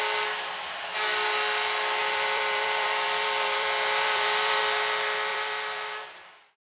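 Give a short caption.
Arena goal horn blaring over a cheering crowd, marking a home-team goal.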